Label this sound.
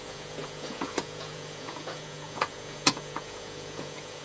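electric screwdriver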